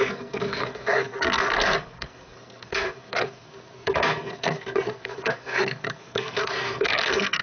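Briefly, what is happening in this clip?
Plastic Lego bricks being handled and pulled apart: irregular sharp clicks and clacks of brick on brick and on the tabletop, with short sliding and scraping rubs between them.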